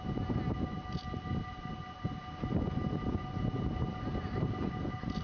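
Wind buffeting the microphone with a gusty low rumble, over a steady high hum of several tones, as a distant electric passenger train approaches along the overhead-wired line.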